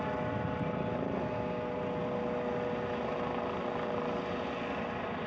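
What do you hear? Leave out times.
Airbus H135 helicopter flying away: rotor and turbine noise with a steady whine, growing gradually quieter as it moves off.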